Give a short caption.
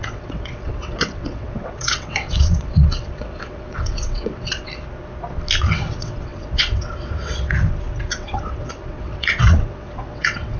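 Chewing a mouthful of balut (boiled fertilized duck egg) with chopped chili peppers: a steady run of soft, wet mouth clicks and smacks, with a few louder low thuds along the way.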